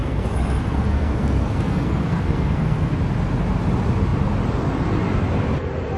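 Steady, loud road traffic noise from passing vehicles on a city street.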